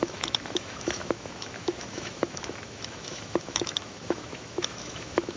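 Sharp clicks and knocks, roughly two a second and not quite even, some with a short hollow ring, over a low steady hum.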